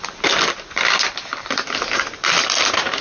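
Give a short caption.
A clear plastic zip-lock bag crinkling and rustling as hands handle it and pull it open, with the folded latex catsuit sliding out.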